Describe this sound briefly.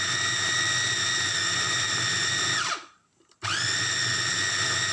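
Electric mini food chopper's motor running with a high whine as it minces raw chicken.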